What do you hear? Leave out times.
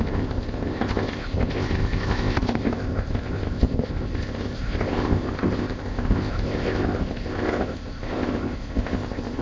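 Wind rushing over the microphone while a mountain bike rides a dirt trail, with a steady rumble and many short rattles and knocks from the bike over rough ground.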